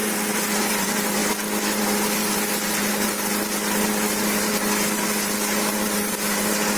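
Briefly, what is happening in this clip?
John Deere 5075 tractor's diesel engine running steadily under load, pulling a PTO-driven Happy Seeder whose rotor whirs as it chops through straw stubble. A steady drone.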